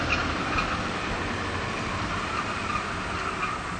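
Train running along the track, its wheels clicking over rail joints in the first second, then fading away as it passes.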